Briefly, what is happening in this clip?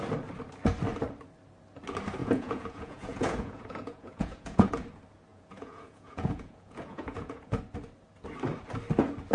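Soft, irregular knocks, creaks and rustling of a person settling onto a cushioned chair and handling a drinking cup, in a small room.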